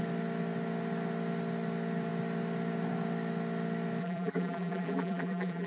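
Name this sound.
electrical hum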